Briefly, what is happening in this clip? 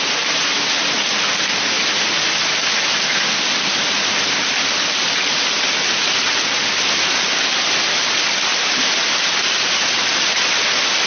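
Steady rain falling on trees and foliage: a continuous, even hiss.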